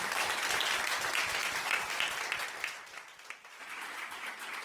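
Audience applauding, full and thick with claps at first, dying down after about three seconds to a thinner patter.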